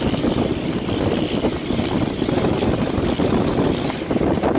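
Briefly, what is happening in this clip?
Wind buffeting the microphone over the road noise of a moving car: an uneven rushing noise, heaviest in the low range.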